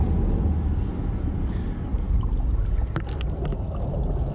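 Water churning and splashing around a boat's stern under a steady low rumble, with a few sharp knocks a little past the middle.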